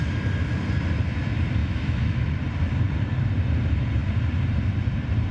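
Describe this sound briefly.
Jet airliner engines running loud and steady at close range, a continuous low-heavy noise with no break.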